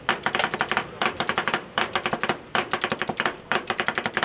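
Knife chopping rapidly on a cutting board, in quick runs of sharp strokes several a second with short pauses between runs.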